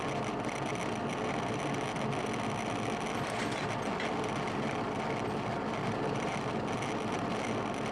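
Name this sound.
tractor engine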